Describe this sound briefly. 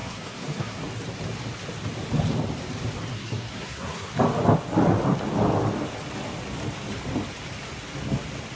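Thunderstorm: steady rain falling throughout, with thunder rumbling.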